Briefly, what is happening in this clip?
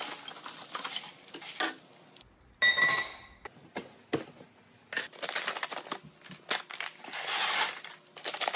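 A run of clicks, clinks and clatters of plastic and acrylic containers being handled, filled and set down on a counter.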